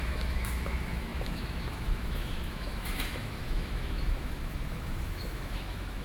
永盛公園, 三重區, New Taipei City - In the park
New Taipei City, Taiwan, 4 November 2012